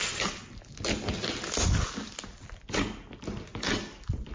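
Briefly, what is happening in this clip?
Hands squishing, stretching and poking pink fluffy slime mixed with foam beads: sticky crackling and popping.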